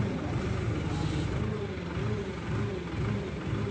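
Diesel engine of a mobile hydra crane running steadily, with a note that swells and falls about twice a second.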